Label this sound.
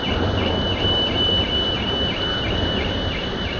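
car alarm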